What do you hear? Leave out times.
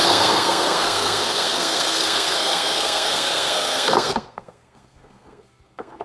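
Cordless drill spinning a 1-inch hole saw through a plastic interior trim panel.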